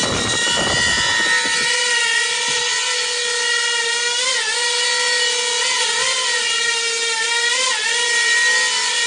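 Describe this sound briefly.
Small coaxial drone's counter-rotating propellers and brushless motors whining steadily in a hover.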